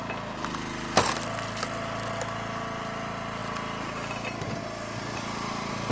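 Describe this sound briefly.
Split-Fire 3490 log splitter's gas engine running steadily.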